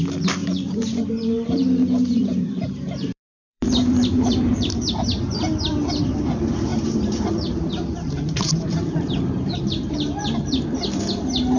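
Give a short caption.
Chickens clucking around a rural yard, with small birds chirping throughout.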